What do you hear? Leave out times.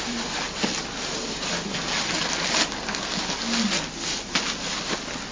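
Rustling and crinkling of a disposable protective coverall and a plastic floor sheet as rubber boots are pulled off and stepped out of, with many small crackles throughout.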